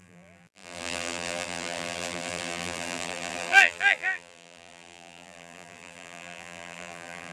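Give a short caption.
Rice combine harvester engine running steadily.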